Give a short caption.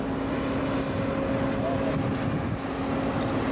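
Steady engine hum from heavy harbour machinery, with a held low drone that grows gradually louder, and wind buffeting the microphone.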